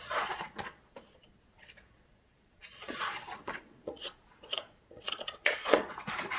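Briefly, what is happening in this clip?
Heavy paper pages of a coloring book being turned by hand: faint paper swishes and rustles in a series.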